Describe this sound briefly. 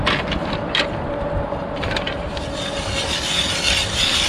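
Hand-cranked ice auger drilling into lake ice: a few sharp knocks as the blades are set on the ice.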